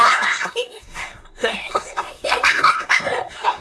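A young man and a boy laughing hard, in two loud fits: one right at the start and a longer one in the second half.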